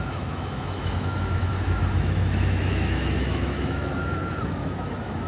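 Steady outdoor background noise with a low rumble that swells a little in the middle.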